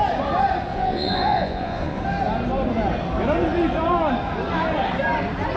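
Babble of many overlapping voices calling out in a large, echoing tournament hall, with no single voice standing out.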